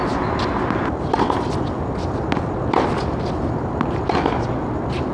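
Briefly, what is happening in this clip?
Tennis ball struck with rackets in a rally.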